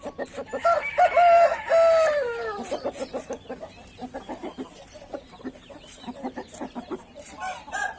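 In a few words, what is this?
rooster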